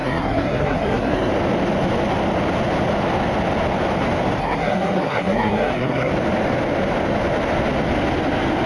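Keikyu Airport Line train running at speed, heard from inside the passenger car: a loud, steady rumble of wheels on rail and running gear, with the tunnel walls close outside the windows.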